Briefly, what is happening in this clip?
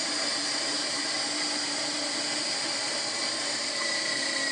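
SilverCrest Minicer SFW 350 D3 electric mincer's 350 W motor running steadily under load, driving the feed screw of its tomato strainer attachment as it presses tomatoes into sauce: a constant motor hum with a high whine.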